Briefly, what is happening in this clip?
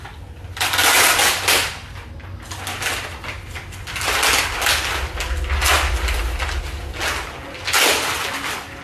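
Black plastic sheeting crinkling and rustling in repeated irregular bursts as it is handled and pulled, over a steady low hum.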